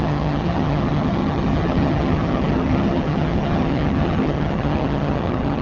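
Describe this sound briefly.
Steady wash of surf on the beach.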